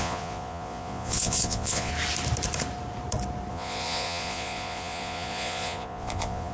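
Short sharp clicks of a laptop's keys and trackpad, in quick clusters, over a faint steady high hum, with a soft hiss between them lasting about two seconds.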